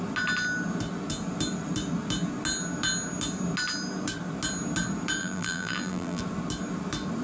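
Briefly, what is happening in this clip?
Hand hammer striking red-hot twisted rebar, a wheat twist being forged, on a steel anvil. The blows come in runs of quick ringing strikes with short pauses between them, over a steady low drone.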